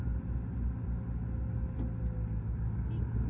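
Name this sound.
excavator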